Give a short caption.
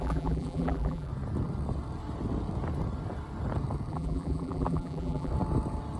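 Side-by-side farm utility vehicle driving across a rough paddock: a steady engine drone with frequent rattles and knocks from the cab and frame.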